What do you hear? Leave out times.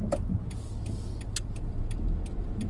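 Car on the move.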